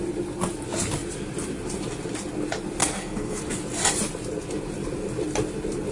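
Five-week-old puppies moving about on a bare tiled floor: scattered clicks and taps of claws and paws, with a few sharper knocks around two and a half and three and a half seconds in.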